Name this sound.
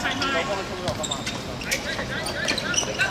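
football players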